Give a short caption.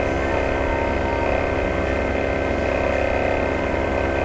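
Steady background hum with several held tones and faint noise, unchanging throughout.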